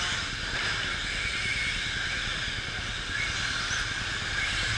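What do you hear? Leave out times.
Radio-controlled electric 2WD short course trucks racing on a dirt track: a steady hiss of motor whine and tyre noise, with a few sharp knocks of the trucks landing or hitting the track.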